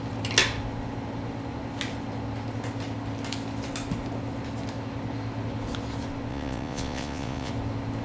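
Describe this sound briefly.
Scissors cutting duct tape.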